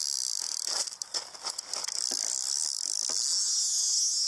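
A carp reel's free-spool clicker ratcheting fast and continuously as a hooked carp takes line off the spool: a run, the rod going off. A few knocks can be heard as the rod is handled.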